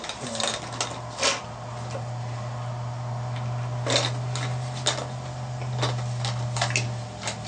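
Scattered clinks and knocks of small tools being picked up and handled, with a glass jar among them, over a steady low hum that drops away about six and a half seconds in.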